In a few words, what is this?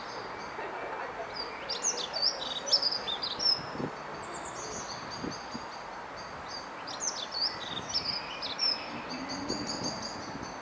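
bird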